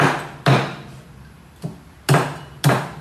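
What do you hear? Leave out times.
Meat cleaver chopping raw chicken on a wooden cutting board.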